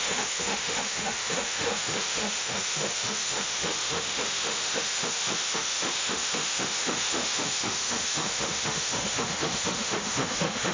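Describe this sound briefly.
Two LMS Black Five 4-6-0 steam locomotives working hard together to pull a train away: a loud steam hiss over a fast, steady beat of exhaust chuffs.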